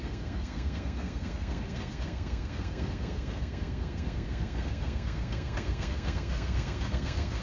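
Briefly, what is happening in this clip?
Freight train of covered hoppers and tank cars rolling past close by: a steady low rumble of steel wheels on rail.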